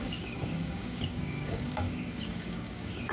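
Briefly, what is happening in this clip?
Wooden spoon scraping mashed pumpkin off a plate into a saucepan of vegetable mince.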